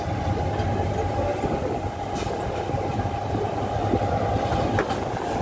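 Diesel locomotive approaching slowly at the head of a train, its engine running with a steady low drone and a thin steady whine above it. A couple of faint clicks come about halfway through and near the end.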